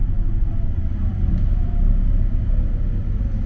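Mitsubishi Crystal Mover light-rail car running along its guideway: a steady, loud low rumble from its rubber tyres and running gear. A faint motor whine slides slightly lower toward the end.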